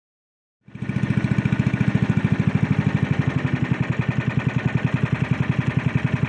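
Small boat engine running steadily with a fast, even putter, starting abruptly about a second in.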